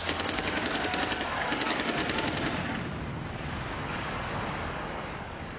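Rapid automatic gunfire: a long burst of closely spaced shots lasting about two and a half seconds, then stopping. It is followed by a rumble that slowly dies away.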